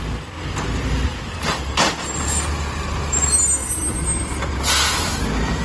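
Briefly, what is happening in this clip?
Automated side-loading garbage truck emptying a recycling cart: repeated clanks and knocks from the lifting arm and cart.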